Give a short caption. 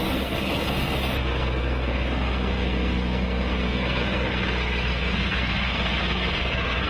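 A large three-engine military helicopter, an AgustaWestland EH101 Merlin, flying low and close, with a loud, steady drone of rotor and turbine noise.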